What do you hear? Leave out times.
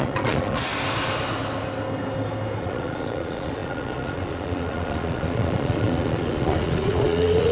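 Eizan Electric Railway 800-series electric train departing a station platform.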